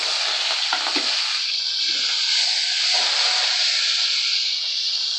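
Ginger, green chillies and curry leaves sizzling and spattering as they hit the hot oil of a tempering in a steel kadai, a loud steady hiss. A ladle stirs through it, with a few short knocks against the pan.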